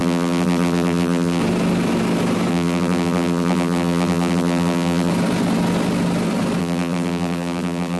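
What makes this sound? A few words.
aircraft engine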